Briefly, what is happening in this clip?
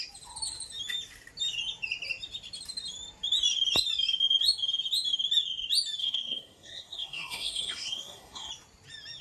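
A group of babblers ('seven sisters'), adults and caged chicks, chattering with rapid, harsh squeaky calls in bursts, as the adults feed the chicks.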